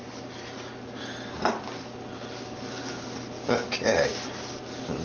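Kitchen handling noises as marinated beef strips are lifted from a ceramic bowl with tongs onto paper towels: a sharp click about one and a half seconds in, then clinks and rubbing from the tongs and bowl twice in the second half, over a steady low hum.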